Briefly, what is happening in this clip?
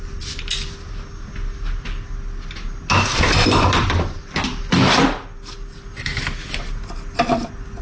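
Hand tools clattering as the socket and extension are handled and set down.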